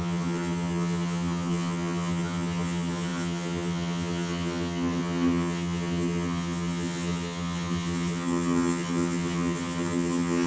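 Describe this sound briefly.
Kubota DC70 combine harvester running steadily while harvesting rice, its engine giving a constant even drone.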